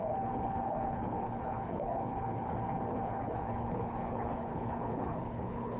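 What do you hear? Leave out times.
Seibu 30000 series electric train running, heard from inside the car: a steady rumble of wheels on rail with a constant hum of motor and air-conditioning tones, and a few faint knocks from the track.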